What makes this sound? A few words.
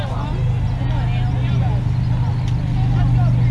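cheering voices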